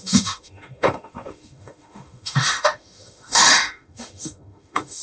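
A stainless-steel pot and a bamboo strainer being handled, with simmered shiitake tipped from the pot onto the strainer: a handful of separate knocks and clunks, the loudest about three and a half seconds in.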